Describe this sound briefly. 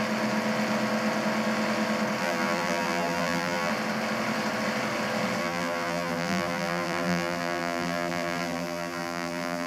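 Ford LN8000 hook truck's engine running to drive the Palfinger hooklift's hydraulics as a roll-off dumpster is jibbed back in and lowered onto the truck.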